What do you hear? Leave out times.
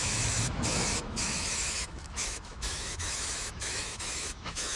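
Spray adhesive hissing out in quick short bursts.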